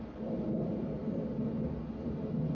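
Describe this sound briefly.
Low, thunder-like rumble in a dance performance's recorded soundtrack, swelling and ebbing in waves.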